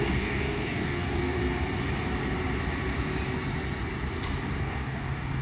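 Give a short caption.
Four-car V-set double-deck intercity electric train pulling away and running off into the distance.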